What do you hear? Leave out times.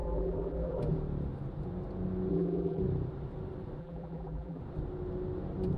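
BMW M2 F87's turbocharged N55 straight-six, fitted with a Bob Williams aftermarket exhaust, accelerating onto a motorway.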